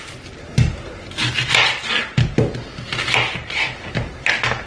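Kitchen knife cutting an onion on a cutting board: the blade slices through the onion and hits the board in several sharp, irregularly spaced knocks.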